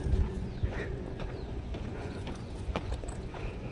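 Irregular footsteps crunching on a dry dirt path, with a low rumble of wind on the microphone.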